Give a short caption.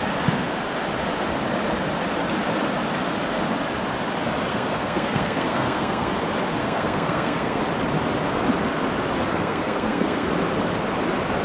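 Mountain river rushing over rocks and riffles, a steady, even rush of water, with wind buffeting the microphone now and then.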